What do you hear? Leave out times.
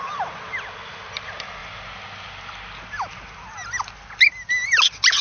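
Puppies whimpering: short, thin whines that fall in pitch.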